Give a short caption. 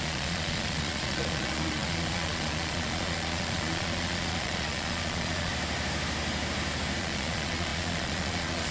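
Large sawmill band saw running steadily over a deep motor hum while it saws a log on the carriage; the higher sound of the cut grows stronger and fades a few times.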